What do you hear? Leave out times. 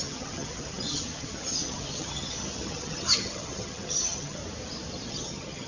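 Small birds chirping.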